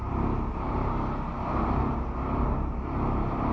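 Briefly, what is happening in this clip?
Steady industrial machinery hum with several held tones and a deep rumble from a plastics-processing plant's hall, which the uploader attributes to shredders and granulators.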